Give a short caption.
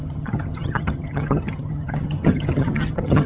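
Water slapping and splashing against a kayak hull in irregular knocks, over a low steady rumble.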